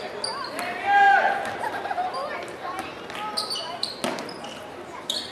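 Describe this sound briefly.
A basketball being dribbled on a hardwood gym floor, with repeated knocks echoing in a large gym, while players and spectators shout.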